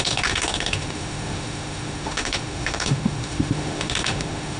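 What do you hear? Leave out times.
Hands patting toner into facial skin: short flurries of quick, light slaps and taps, several times with pauses between.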